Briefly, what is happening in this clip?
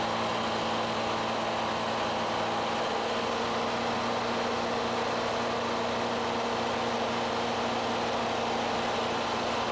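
Kitfox light aircraft's piston engine and propeller droning steadily in cruise flight, heard from inside the cockpit with a rush of air over the cabin.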